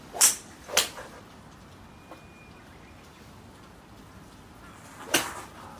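Golf shots on a practice range: three sharp club-on-ball strikes, two about half a second apart about half a second in and one near the end, over a steady background hiss.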